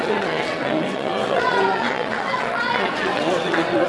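Indistinct chatter of several people talking at once, with no single voice clear.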